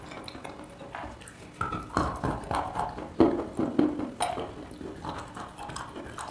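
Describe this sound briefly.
Chalk being bitten and chewed: wet crunching and clicky mouth sounds.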